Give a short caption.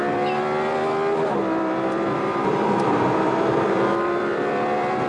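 Audi R8 engine heard from inside the cabin, accelerating hard at highway speed. Its pitch climbs, drops at each upshift and climbs again, several times over, with road and wind noise underneath.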